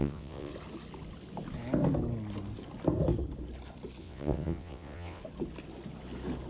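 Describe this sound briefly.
A small plastic sit-on-top kayak being paddled on the sea: irregular splashes and knocks from the paddle and the hull, with a steady rumble of wind on the microphone.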